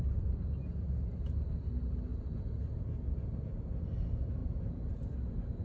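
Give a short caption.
Steady low rumble of a vehicle driving on a paved road, heard from inside the cabin: engine and tyre noise.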